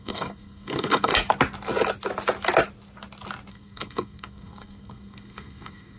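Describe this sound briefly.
A Hercules beetle and a Caucasus beetle grappling on a textured mat: dense runs of quick scratches and clicks from their claws and hard shells.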